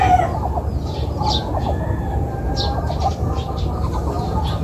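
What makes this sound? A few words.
rooster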